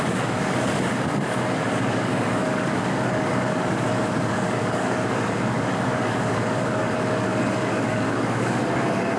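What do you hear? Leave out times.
Water taxi's engine running steadily under way, a constant drone with a faint high whine over a steady rushing noise.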